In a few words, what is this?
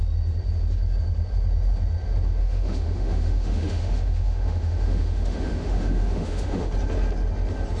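diesel locomotive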